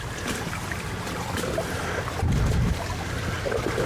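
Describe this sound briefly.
Shallow rainwater runoff trickling and running down a narrow spillway channel over moss and debris.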